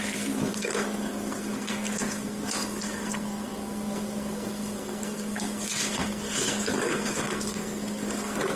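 Dry dog kibble clicking against a stainless steel bowl as a small hand digs through it, and a bulldog crunching the pieces it is hand-fed, as scattered sharp clicks and crunches over a steady low hum.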